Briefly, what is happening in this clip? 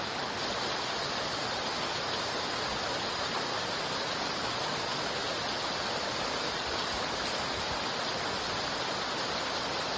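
Floodwater rushing steadily down a swollen creek, an even rush with no single splashes standing out.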